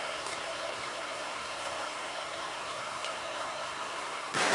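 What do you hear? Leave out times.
Rushing water of a rocky mountain stream and small waterfall, an even rush.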